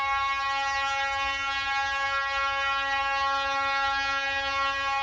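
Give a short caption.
T458-1509 diesel locomotive sounding its horn.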